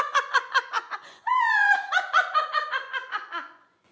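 A woman's exaggerated, high-pitched witch cackle: quick "ha-ha-ha" bursts, a drawn-out falling shriek about one and a half seconds in, then more cackling that trails off shortly before the end.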